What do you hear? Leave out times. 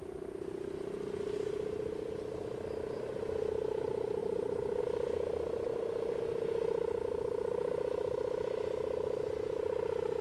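Sendaren kite hummer, a taut plastic-film ribbon on a bow fixed to a large kite, droning in the wind: a steady buzzing hum with a fainter higher note above it, wavering slowly in pitch and loudness.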